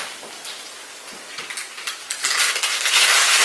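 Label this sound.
dog toy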